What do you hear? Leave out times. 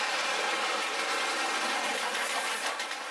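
Steam locomotive working a passenger train past at close range, its exhaust loud and steady.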